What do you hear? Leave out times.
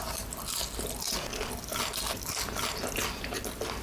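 Crunchy chewing of crispy Korean fried chicken (dakgangjeong), with many sharp, irregular crackles as the coated pieces are bitten and chewed.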